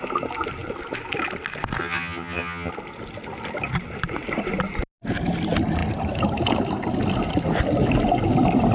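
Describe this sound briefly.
Underwater sound picked up through a dive camera's housing: gurgling scuba exhaust bubbles over a constant crackle of tiny clicks.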